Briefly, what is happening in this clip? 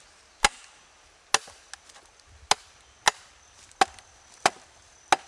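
Machete chopping into a wooden plank, hewing it flat.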